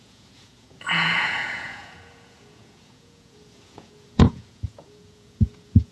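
A person sighs heavily once, a breathy exhale of about a second, out of frustration at a bug. About three seconds later comes a sharp click at the computer, the loudest sound, followed by three fainter clicks.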